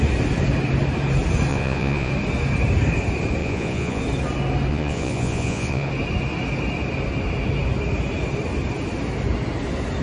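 Metro-North M8 electric multiple-unit train pulling out of the station: a steady high whine over a low rumble, fading toward the end as it moves away.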